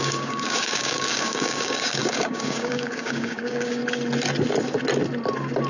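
Paper wrapper, thin plastic film and a plastic bag crinkling and rustling as a pita wrap is unwrapped by hand. The rustling is busiest about a half to two seconds in, then settles into lighter scattered crackles.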